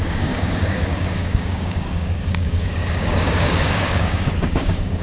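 Small waves washing up on a sandy beach over a steady low rumble. The wash swells into a louder hiss about three and a half seconds in and again near the end.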